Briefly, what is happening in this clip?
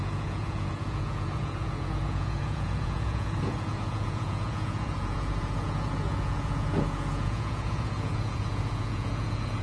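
Engine of an XCMG XZ420E horizontal directional drilling rig running steadily.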